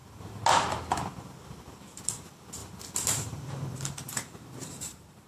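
Clicks and knocks of art supplies being handled: felt-tip pens and a plastic watercolour case being moved and set down. The sharpest knock is about half a second in, with lighter clicks after it.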